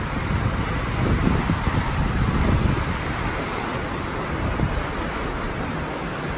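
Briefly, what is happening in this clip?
Heavy rain pouring down steadily onto the marina water and the covered dock, a dense even hiss with some low rumbling beneath it.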